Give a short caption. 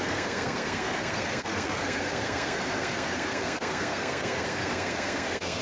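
Creek water rushing steadily over rocks and small cascades.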